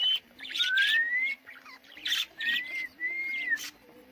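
Caged rose-ringed parakeet calling: harsh screeching squawks alternating with clear whistled notes that glide upward, about four whistles in all.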